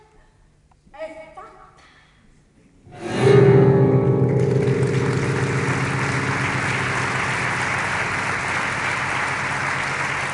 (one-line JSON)
{"title": "Teatro Biondo, 90133 Palermo, Italia (latitude: 38.11733 longitude: 13.36245)", "description": "applausi Locandiera (romanlux) edirol r-09hr\n29 gen 2010", "latitude": "38.12", "longitude": "13.36", "altitude": "20", "timezone": "Europe/Berlin"}